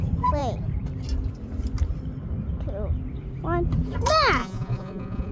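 A child's short, high-pitched vocal exclamations, three of them, falling in pitch, the loudest a little past the middle, over a steady low background rumble.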